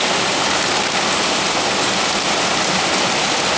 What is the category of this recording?
Soundscapes > Nature